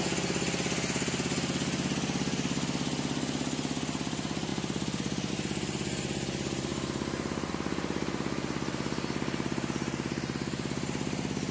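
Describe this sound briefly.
Stationary diesel engine of a rice mill running steadily at a constant speed, with an even, fast pulsing beat.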